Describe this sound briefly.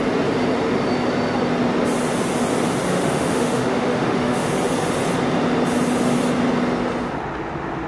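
InterCity passenger train of coaches rolling slowly along the platform with a steady hum.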